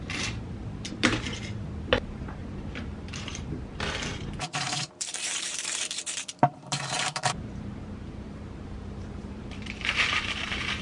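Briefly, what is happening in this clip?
Roasted coffee beans clicking and clinking as they are spooned from a glass jar into a wooden hand-crank coffee grinder.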